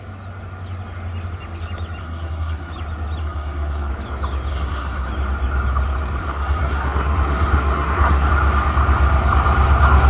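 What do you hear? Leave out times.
Diesel locomotive approaching, its low engine rumble growing steadily louder.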